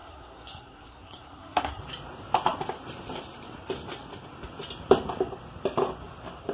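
Small plastic spice containers and their clear snap-on lids being handled on a countertop: scattered light clicks and taps, a dozen or so, the loudest about four and a half seconds in.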